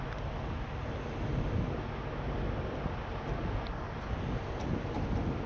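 Heavy diesel truck engines running steadily, mixed with wind rumble on the microphone.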